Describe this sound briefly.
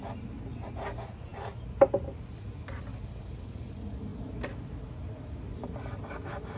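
A knife cutting stingray wing on a plastic cutting board: irregular sharp knocks of the blade striking the board, often in quick pairs, with rasping strokes as it saws through the wing.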